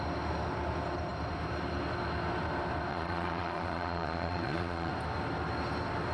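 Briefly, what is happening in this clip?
Freight train rolling past with steel wheels squealing in thin, steady high tones over the rumble of the cars.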